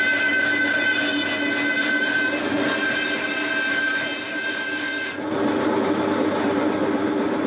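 Bandsaw cutting a reclaimed pine board along a curve: a steady high whine and hiss from the blade in the wood, which drops away suddenly about five seconds in, leaving the saw's lower running hum.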